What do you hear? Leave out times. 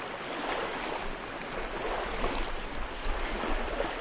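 Steady wash of waves on a shoreline.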